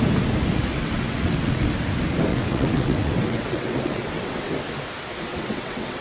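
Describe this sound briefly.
Heavy rain falling steadily.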